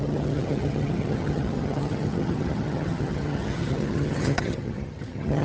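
Wind buffeting the microphone over surf washing on the beach, with a short crackle about four seconds in.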